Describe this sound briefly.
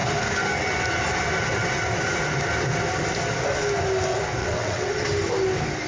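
Kotoden electric train running slowly, heard from inside the cab: wheels clicking over rail joints.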